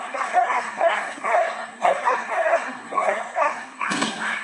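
A dog barking in quick succession, about three sharp barks a second, with one thump about four seconds in.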